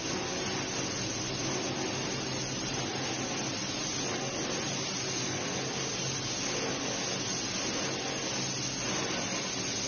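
Machinery of a PET bottle recycling line running steadily: a loud, even din of electric motors, conveyors and a bottle crusher, with a steady low hum underneath.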